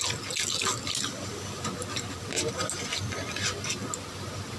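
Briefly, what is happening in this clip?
Raw green mango being bitten and chewed close to the microphone: a long run of crisp, wet crunches.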